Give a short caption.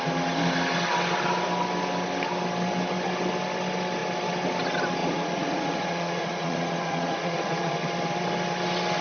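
Inside a moving car's cabin at expressway speed: steady engine and road noise, a hum with a few constant droning tones.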